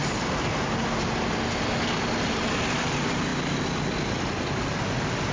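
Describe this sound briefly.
Heavy diesel trucks driving past on a busy road: steady engine noise whose pitch shifts as they pull through, over tyre and traffic noise.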